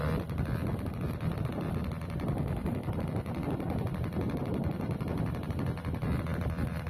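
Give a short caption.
Hero Xpulse 200's single-cylinder four-stroke engine revving up and down unevenly as the motorcycle labours up a steep, loose dirt climb.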